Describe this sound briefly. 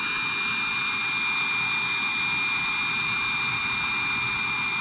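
Wren 44i gas turbine in an RC helicopter running with a steady high-pitched whine throughout.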